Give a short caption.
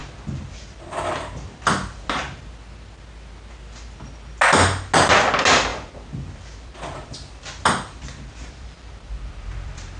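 Table tennis topspin serves.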